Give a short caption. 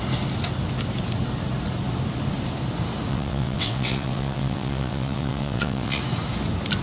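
A steady low background rumble, with a few faint short clicks from fly-tying tools being handled at the vise.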